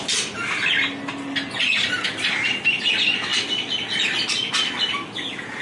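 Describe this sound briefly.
Caged budgerigars chirping and chattering.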